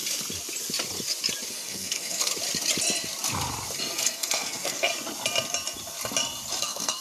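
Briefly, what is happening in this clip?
Horse-drawn hay rake working through dry cut hay: a dense crackling rustle of hay with light rattling clicks from the rake.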